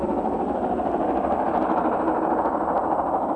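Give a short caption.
LMS Princess Royal class four-cylinder Pacific No. 6201 Princess Elizabeth working a train under steam, a steady rushing exhaust and train noise that grows louder as it approaches.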